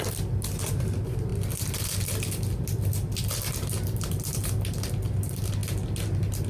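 Shiny foil wrapper of a trading-card pack being crinkled and torn open by hand: irregular crackles and rustles, with a few louder flurries.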